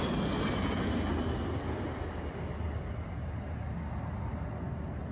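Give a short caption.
Jet airliner flying low overhead on final approach.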